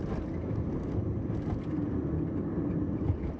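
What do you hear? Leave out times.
Car driving at steady speed, its engine and tyre-on-road noise heard from inside the cabin.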